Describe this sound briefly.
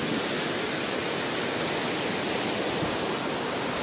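Surf and wind.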